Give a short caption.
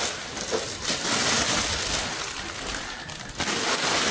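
Rustling and crackling of a cardboard box and its packing being handled as a loudspeaker is unpacked, with a few knocks along the way.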